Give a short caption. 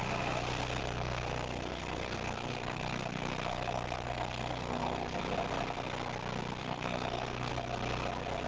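Shaker on a mud recycler running: its electric vibrator motor hums steadily as mud slurry passes over the vibrating screen.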